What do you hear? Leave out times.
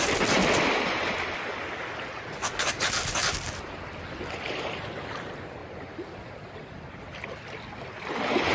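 Surf washing gently on a beach, swelling and ebbing, with two short bursts of rapid clicking.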